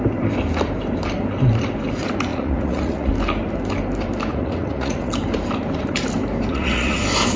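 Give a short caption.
Close-up biting and chewing of fried chicken, many small wet clicks and squishes of the mouth working, with the meat being torn apart by hand, over a steady low background hum.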